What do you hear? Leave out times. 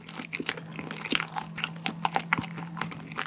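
A person biting into and chewing a soft corn-cream-filled bun (Yonsei milk cream bread), picked up close, with many small mouth clicks throughout.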